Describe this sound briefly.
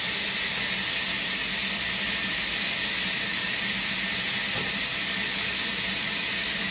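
Large vertical band saw running as a long wooden plank is fed through and ripped lengthwise: a loud, steady high hiss of the blade cutting the wood.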